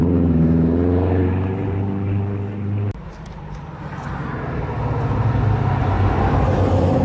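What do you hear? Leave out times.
Car engines revving hard as several cars drive past one after another on a twisting road, the engine note climbing and falling as they accelerate and go by. The sound cuts off abruptly a few times between passes.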